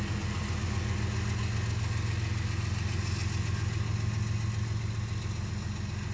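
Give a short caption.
Diesel locomotives of a freight train, a Canadian Pacific unit and an EMD F59PH, running with a steady low engine drone and a fast pulsing beat as the train backs slowly past.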